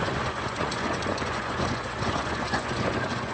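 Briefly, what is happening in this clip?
Small vehicle engine running steadily at an even cruising pace, with road and wind noise from the ride.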